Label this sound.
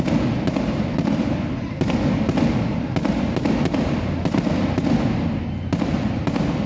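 fireworks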